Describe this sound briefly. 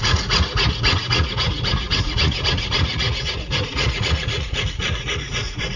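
A jeweler's saw blade cutting through a copper-nickel clad Susan B. Anthony dollar, with rapid, even back-and-forth rasping strokes.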